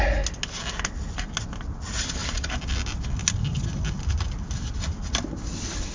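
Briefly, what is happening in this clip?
Gloved hands handling and fitting metal parts at the engine's timing chain: scattered small clicks and rustles.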